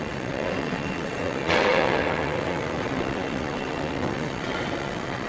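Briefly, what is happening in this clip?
Banjo axle automatic straightening machine running with a steady, loud industrial din.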